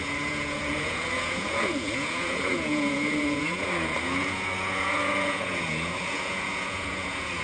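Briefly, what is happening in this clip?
Kawasaki X2 stand-up jet ski's two-stroke engine running under way, its revs rising and falling over and over as it is throttled through turns, over a steady hiss of spray and wind.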